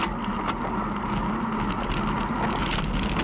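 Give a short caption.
A few sharp clicks and knocks.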